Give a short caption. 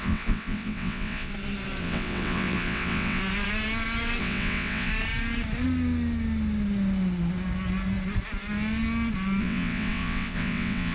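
TM KZ10B 125cc two-stroke shifter kart engine at racing speed.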